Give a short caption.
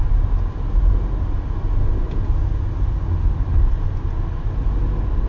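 Car interior noise picked up by a windscreen-mounted dashcam's microphone: a steady low rumble of engine and tyres as the car pulls away and drives slowly, growing slightly louder as it gathers speed.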